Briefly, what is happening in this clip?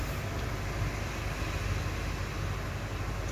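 Shunting locomotive's steady low running hum.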